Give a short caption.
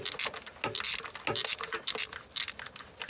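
Ratchet wrench clicking in short, irregular runs as it turns a spark plug out of its deep plug well.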